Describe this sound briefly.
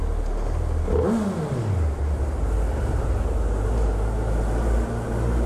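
Suzuki Hayabusa's inline-four engine running as the motorcycle is ridden slowly.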